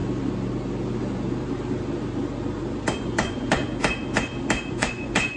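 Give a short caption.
Hand hammer striking a red-hot steel bar on an anvil.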